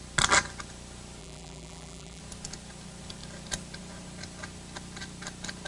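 Small metal clicks and clinks of nuts and lock washers being handled and threaded by hand onto the bolts of an upper ball joint: a louder clatter about half a second in, then a run of light, irregular ticks from about two and a half seconds on.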